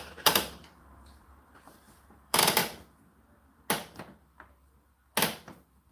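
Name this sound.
dryer dial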